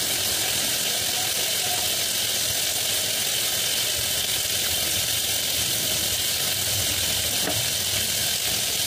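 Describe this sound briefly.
Marinated chicken pieces sizzling in hot oil in a frying pan.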